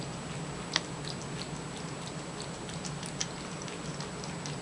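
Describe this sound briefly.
Siamese cat eating cat food from a paper plate: faint scattered clicks of chewing and mouth on the plate.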